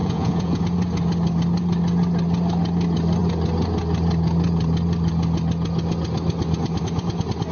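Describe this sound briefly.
Diesel engines of a Mahindra Arjun and an Eicher tractor running hard under load as the two tractors pull against each other in a tug-of-war.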